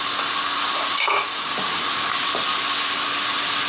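Chopped onions frying in hot oil in a nonstick pan, a steady sizzle, with a sharp tap about a second in and two faint ticks later.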